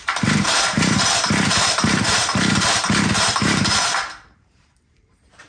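Homelite two-stroke string trimmer's recoil starter pulled over and over, the engine cranking against its compression with the spark plug out and a compression gauge fitted, about two strokes a second for some four seconds before it stops. It is making about 100 psi, which is good compression.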